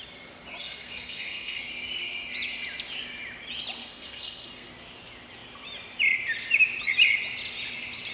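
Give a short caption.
Songbirds singing in woodland.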